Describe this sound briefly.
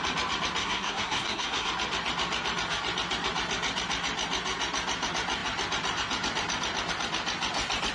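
Single-cylinder diesel engine of a homemade mobile circular-saw rig running steadily, with an even, rapid beat of firing strokes.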